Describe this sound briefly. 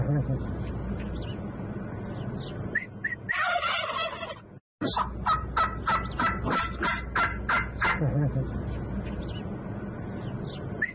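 A flock of domestic turkey toms gobbling.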